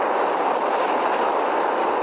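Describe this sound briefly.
Train running on rails at a steady pace: a continuous, even running noise that holds the same level throughout.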